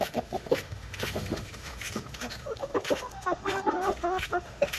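Hens clucking in short repeated notes, with a longer warbling run of calls about three seconds in, over quick sharp taps of beaks pecking into watermelon flesh held in a hand.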